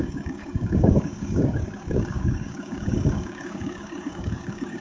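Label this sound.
truck engine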